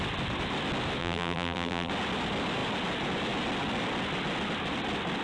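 Fireworks finale barrage: shells bursting so rapidly that the bangs merge into one continuous, very loud din.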